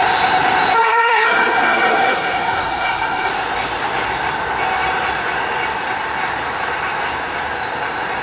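A locomotive horn gives one short, single-pitched blast about half a second in. Under it runs the steady noise of approaching locomotives, a ChME3T shunting diesel and an EP20 electric hauling a passenger train.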